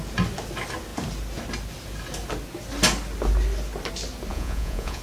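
Classroom room tone while students write: scattered small clicks and taps from pens, paper and desks at irregular intervals, with one sharper click about three seconds in, over a low steady hum.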